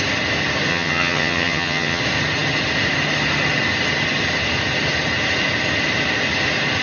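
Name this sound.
lathe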